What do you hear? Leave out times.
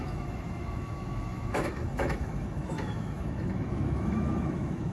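Cat GP45N1 forklift running with a steady low rumble, joined by a faint whine that rises and falls.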